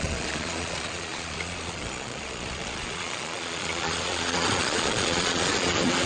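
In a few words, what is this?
ocean waves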